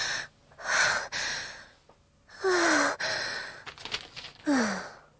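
A young woman's breathy sighs and gasps, about four or five in a row, two of them trailing off with a falling pitch. They are her speechless reaction to being handed a chore.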